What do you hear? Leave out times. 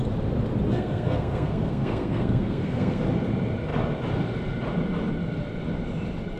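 Train running over elevated railway tracks, heard from beneath the viaduct as a loud, steady rumble.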